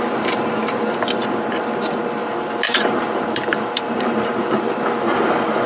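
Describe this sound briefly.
Soft rustling and light clicks and knocks as a thin sheet of baklava dough is laid into an aluminium baking tray and its edges trimmed off.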